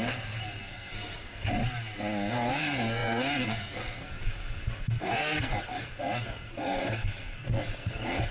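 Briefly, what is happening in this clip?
Off-road dirt bike engine ridden hard, the revs rising and falling constantly through the throttle, with frequent knocks and clatter from the bike over rough ground.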